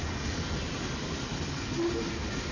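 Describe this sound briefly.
Union Pacific freight locomotive sounding its multi-chime air horn at a grade crossing.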